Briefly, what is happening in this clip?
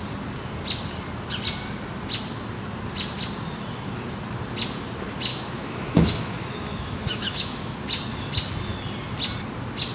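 Late-summer insect chorus: a steady high-pitched trill of crickets.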